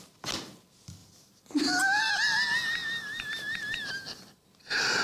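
A man's high-pitched, wavering falsetto vocal sound, wheezy and laugh-like, lasting about two and a half seconds and followed by a short breathy exhale near the end. A couple of faint clicks come just before it.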